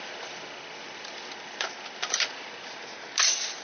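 Rifle-handling noises: a few light clicks around the middle, then one sharper, louder clack near the end as an AR-style rifle is set down on a sandbag rest on a wooden table.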